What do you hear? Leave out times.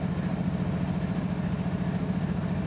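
Slow-moving train led by a GE ES44AC diesel locomotive rolling past at walking pace: a low rumble of wheels and engine that grows louder as it nears.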